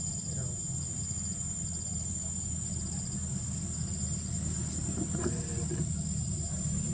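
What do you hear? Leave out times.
Insects trilling steadily in the trees: one continuous high-pitched whine, with a softer pulsing trill a little lower, over a low background rumble.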